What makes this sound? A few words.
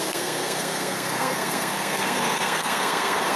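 monkey footsteps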